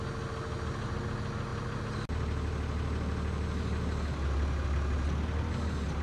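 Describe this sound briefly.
Renault tractor's diesel engine running steadily, heard from inside the cab.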